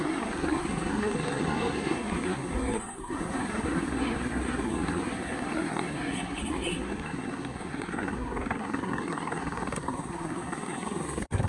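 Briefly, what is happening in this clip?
Motorcycle on the move: engine running under heavy wind rush on the microphone.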